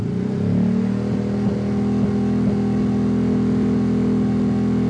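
Honda Monkey's air-cooled single-cylinder four-stroke engine, fitted with a Takegawa 145cc big bore kit, revved from idle about a second in and then held at a steady higher rpm. It runs without the metallic top-end rattle that the Kitaco 145 kit produced.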